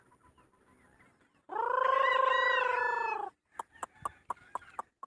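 A rooster crowing once, one long call of about two seconds starting about one and a half seconds in, followed by a quick run of short sharp clicks.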